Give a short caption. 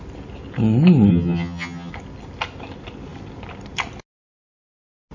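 Close-miked biting and chewing of skewered sausages, with scattered small clicks.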